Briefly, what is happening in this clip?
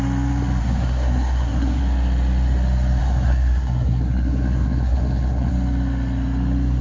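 Volvo ECR58 mini excavator's diesel engine running steadily while the boom, arm and bucket are worked.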